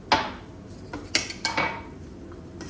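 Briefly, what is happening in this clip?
Food frying in hot oil in a pan while a utensil stirs it.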